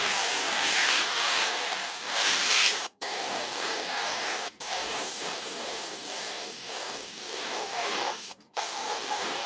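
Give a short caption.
Gravity-feed air spray gun hissing steadily as it sprays paint onto a helmet. The hiss is broken by a few very short gaps.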